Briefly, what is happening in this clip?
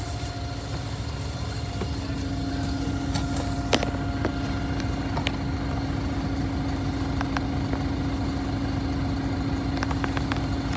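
City bus engine idling, heard from inside the passenger cabin.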